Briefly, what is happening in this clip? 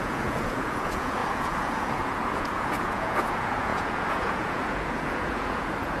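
Steady noise of city street traffic: a continuous wash of passing cars, with no single event standing out.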